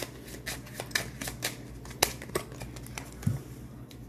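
A deck of playing cards being shuffled and handled, a run of irregular light flicks and snaps as cards slide against each other and one is drawn out.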